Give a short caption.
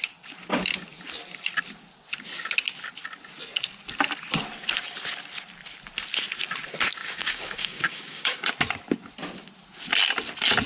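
Irregular metallic clicks, clinks and knocks of hand tools and parts on the motorcycle-wheel assembly of a homemade bandsaw mill as the wheel is adjusted on its axle.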